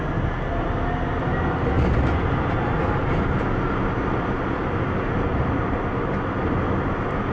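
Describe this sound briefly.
Tram running on its rails, heard from the driver's cab.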